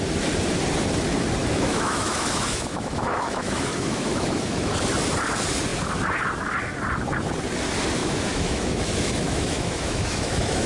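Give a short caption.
Rough sea surf breaking and washing over shore rocks, swelling louder a couple of times, with wind buffeting the microphone.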